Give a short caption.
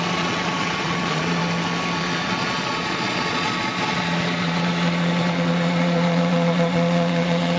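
CNC router spindle running steadily while carving expanded polystyrene foam.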